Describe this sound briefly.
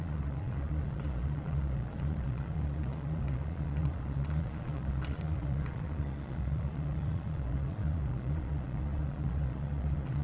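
Steady low hum of large fans, with a few faint, scattered clicks.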